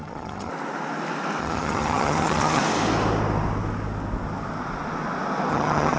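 Road traffic going by: a truck's tyre and engine noise swells and passes about three seconds in with a low rumble, and another vehicle comes up near the end.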